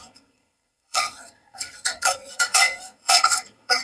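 Steel ladle mashing cooked whole green moong dal in a pressure cooker, knocking and clinking against the pot in an irregular series of short, sharp strokes, several packed together in the second half.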